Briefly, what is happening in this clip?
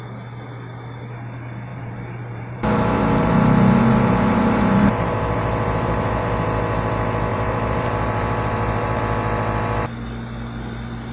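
A steady low electrical hum.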